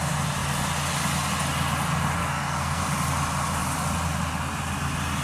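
Kubota DC-70 Pro rice combine harvester running steadily while cutting rice: a constant engine drone with an even rushing noise over it.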